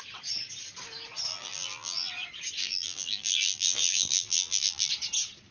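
A colony of small caged birds, budgies and finches, chirping and chattering in a dense chorus. It grows louder a little past halfway and falls away shortly before the end.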